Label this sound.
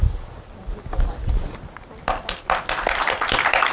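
applause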